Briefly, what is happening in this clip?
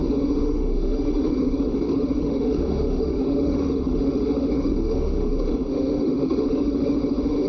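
Dual-sport motorcycle engine running steadily, with no big changes in revs.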